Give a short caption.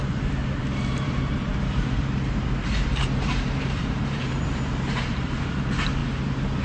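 Steady city traffic rumble with a constant low engine drone, and a few faint clicks scattered through it.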